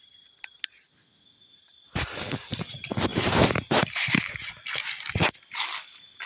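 Footsteps crunching through dry fallen leaves and brush, about two steps a second, starting about one and a half seconds in after a near-silent pause.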